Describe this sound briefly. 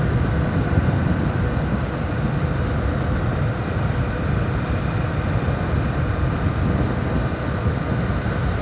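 Wind buffeting the microphone of a moving motorcycle, with the engine and road noise running steadily underneath.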